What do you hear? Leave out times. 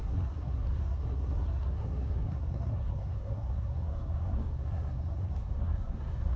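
Indian Super Chief Limited's air-cooled V-twin pulling the bike along at road speed, heard from the rider's seat with wind noise over it. The engine note rises and falls a few times as the throttle changes through the curves.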